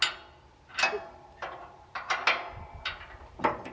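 Sharp steel-on-steel clanks and knocks, about six spread irregularly, some ringing briefly, as a snowplow blade's angle-adjustment pin is worked into its holes at the pivot.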